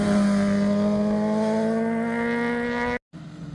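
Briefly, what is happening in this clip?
Several motorcycles ridden one after another through a hairpin bend. Each engine note rises and falls with the throttle as the bike sweeps past.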